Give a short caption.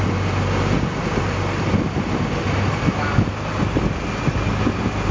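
A fishing boat's engine running with a steady low hum, under the rush of water along the hull and wind buffeting the microphone.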